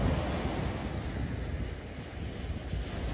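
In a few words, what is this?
ocean waves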